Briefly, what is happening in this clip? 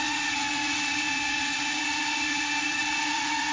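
iFlight Protek 35 FPV cinewhoop drone in flight: the steady whine of its motors and ducted propellers.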